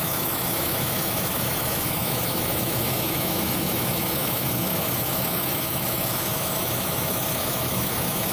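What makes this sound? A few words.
ship engine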